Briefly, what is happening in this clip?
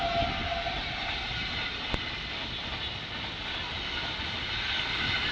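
A passenger train running across a bridge overhead.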